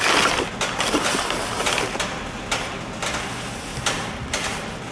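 Thin plastic bag crinkling briefly at the start as a new VCT solenoid is unwrapped. Then scattered light clicks and taps as the metal solenoids are handled over the workbench.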